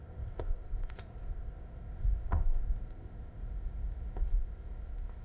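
Wooden fork and spoon cutting into and scooping a soft, warmed chocolate fondant cake on a ceramic plate: about five light clicks of utensil on plate, over a steady low rumble.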